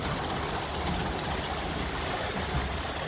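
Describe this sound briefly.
Steady low rumble and rushing hiss of a Splash Mountain log flume boat moving through a dark cave: flowing flume water and ride machinery, with no clear rhythm or single event.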